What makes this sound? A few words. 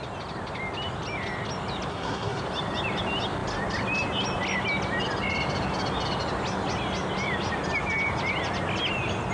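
birds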